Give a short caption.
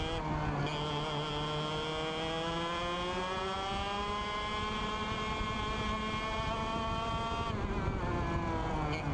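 IAME Leopard 125cc two-stroke kart engine heard onboard at racing speed.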